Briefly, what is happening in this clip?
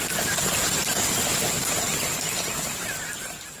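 Outdoor nature ambience under trees: a steady rushing hiss, a thin high steady tone, and a few short chirps with scattered light ticks. It fades in and out.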